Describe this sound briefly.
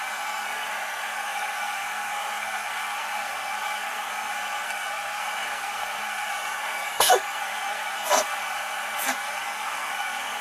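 Steady whirring hum with several whining tones from the equipment charging a 12 V LiFePO4 battery at about 60 amps.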